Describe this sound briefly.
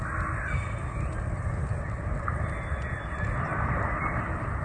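Birds calling again and again over the steady rush of a rocky stream.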